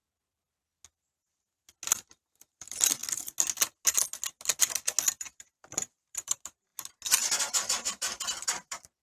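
Metal latch on a wooden gate rattling and clacking as it is worked by hand, a quick irregular run of clicks and clatter lasting several seconds. A short, even scraping noise follows near the end.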